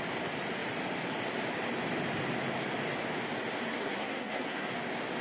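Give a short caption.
Heavy rain pouring down on a road and vegetation, a dense, steady hiss.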